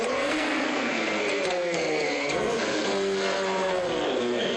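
Stunt motorcycle engine revving up and down repeatedly as the bike is ridden, echoing in a large indoor hall.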